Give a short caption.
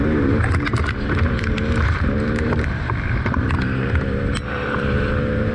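300 cc two-stroke enduro motorcycle being ridden, its engine revving up and falling back over and over as the throttle is worked, over a constant low rumble.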